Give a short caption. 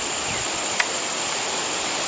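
Insects droning steadily in the surrounding vegetation, a constant high-pitched buzz.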